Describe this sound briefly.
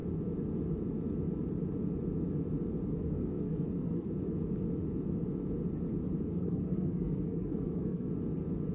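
Steady cabin noise of a jet airliner in flight: an even, low rush of engine and airflow, with a faint steady whine above it.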